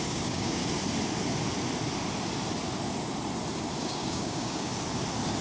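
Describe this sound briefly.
Sea surf breaking and washing up a sandy beach: a steady rush that slowly swells and eases.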